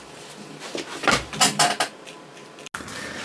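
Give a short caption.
Shoes being handled and set down.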